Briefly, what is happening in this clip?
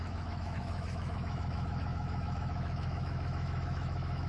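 Diesel engine of a white dually pickup idling steadily with a deep, even drone, not revved.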